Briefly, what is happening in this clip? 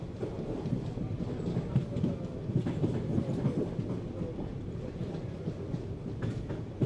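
Freight train of BTPGLN tank wagons rolling through, its wheels clacking over rail joints in a steady run of irregular knocks over a continuous low rumble.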